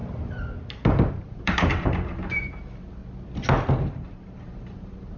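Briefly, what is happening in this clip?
Hinged closet doors being pushed shut.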